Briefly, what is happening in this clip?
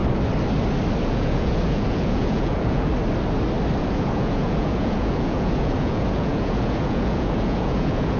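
Fast water rushing and splashing as it pours down past a stone wall, a loud steady noise with no break.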